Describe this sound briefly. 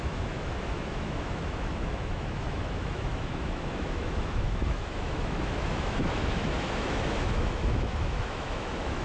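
Hurricane-force wind from Hurricane Ian's eye wall blowing hard and steadily, buffeting the microphone.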